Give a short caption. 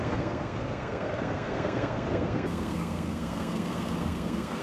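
Water rushing and splashing along the side of a moving boat as dolphins surface beside the hull, with wind buffeting the microphone.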